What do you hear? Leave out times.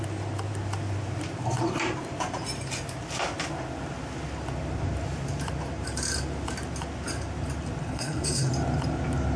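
Light metal clicks and clinks of small machined parts being handled: an aluminium model flywheel on its shaft in a lathe's three-jaw chuck, and an Allen key.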